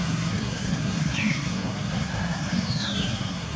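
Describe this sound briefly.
A steady low engine-like rumble runs throughout.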